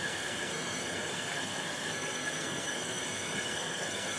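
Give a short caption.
Vacuum cleaner running steadily with a high whine, sucking air through a CNC router's vacuum table to hold the workpiece down.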